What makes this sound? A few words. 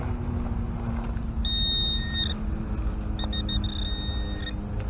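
metal detector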